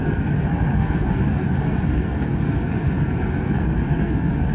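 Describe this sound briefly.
Cruise ship's engines and machinery running with a steady deep rumble and a steady hum over it, as the ship leaves the quay.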